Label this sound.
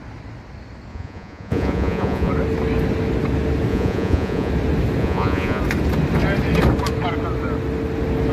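street ambience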